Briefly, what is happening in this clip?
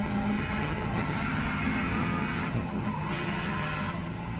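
Nissan S13's turbocharged SR20DET four-cylinder under hard use on a race lap, its pitch climbing through the gears and dropping back again and again. Several short bursts of hiss sound over the engine.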